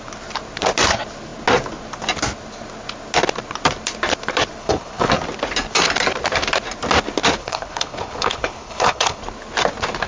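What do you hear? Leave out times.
Blush compacts clicking and clacking against each other and against a clear acrylic drawer as they are set back in one at a time, in a run of sharp, irregular knocks.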